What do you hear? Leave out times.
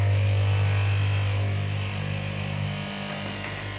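Electric straight-knife cloth cutter running with a steady motor hum as its upright reciprocating blade cuts through a thick stack of layered fabric.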